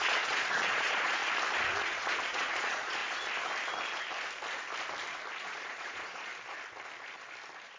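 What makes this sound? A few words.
audience applause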